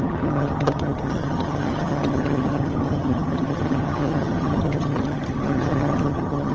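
Car driving on a rough, patched country road, heard from inside the cabin: a steady engine hum and tyre rumble, with scattered small knocks and rattles as the car jolts over the broken surface.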